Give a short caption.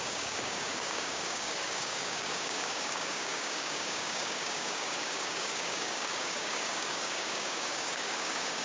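Steady rain falling on a surface, an even hiss of drops.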